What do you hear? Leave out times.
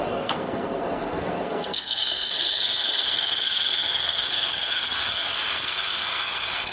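A wood lathe spins a hollowed canister blank while a few light knocks sound as a heavy scraper is laid on the tool rest.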